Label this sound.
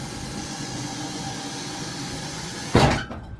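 electric motor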